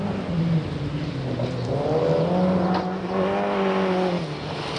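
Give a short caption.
Rally car engine driven hard.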